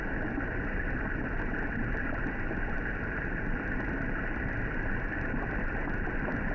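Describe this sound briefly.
Rain falling on the water of a swimming pool: a steady, even noise with faint scattered ticks of individual drops.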